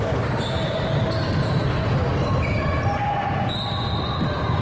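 Basketball game in a gym: sneakers squeaking on the court in short high tones, many times over, above a steady din of play and voices.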